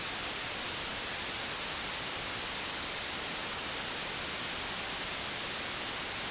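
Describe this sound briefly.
Loud, steady white noise: an even hiss spread across all frequencies that does not change.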